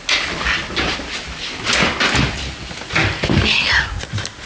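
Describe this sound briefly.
A person's soft, whispered voice, with rustling and knocks from the phone being handled close to the microphone.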